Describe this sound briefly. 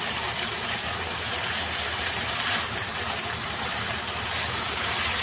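Pork belly pieces with onion and soy sauce sizzling hard in a frying pan over high heat as a silicone spatula stirs and tosses them.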